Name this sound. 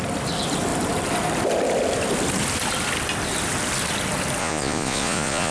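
rooster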